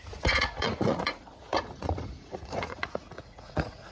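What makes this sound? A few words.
cat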